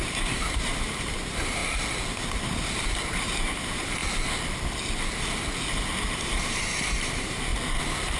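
Wind buffeting the microphone outdoors: a steady rough rumble with irregular gusts.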